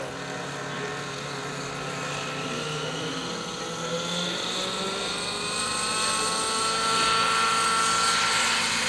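Nitro-powered RC helicopter's glow engine and rotor spooling up, the pitch rising steadily and the sound growing louder about two-thirds of the way through, then holding at a steady high pitch as the model comes up to flying speed and lifts off.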